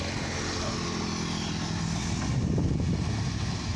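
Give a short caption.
Caterpillar 120H motor grader running as it moves off along the shoulder with its blade working the gravel, a steady low engine note over a broad gritty noise.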